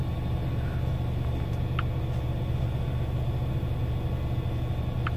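Steady low hum inside a car cabin with the car switched on, with two short faint blips, one about one and a half seconds in and one near the end.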